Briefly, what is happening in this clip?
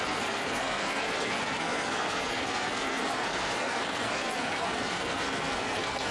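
Heavy rain pouring down, a dense steady hiss of countless drops on leaves, roofs and ground, easing slightly over time.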